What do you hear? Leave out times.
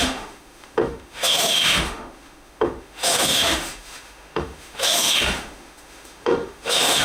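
Metal hand bench plane cutting shavings from a rough-sawn board.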